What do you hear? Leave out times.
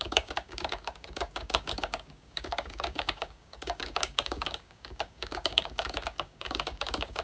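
Continuous typing on a ROYCHE Disney Mickey Mouse retro membrane keyboard with round typewriter-style keycaps.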